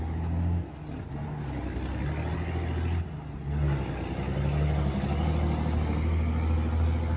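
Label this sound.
truck engine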